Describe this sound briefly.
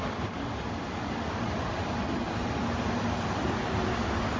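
N700-series Shinkansen train pulling into the station past the platform: a steady rush of wheels and running gear on the rails, with a low hum underneath.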